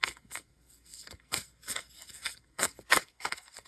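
Tarot cards being shuffled and handled: a faint, irregular run of soft snaps and riffles.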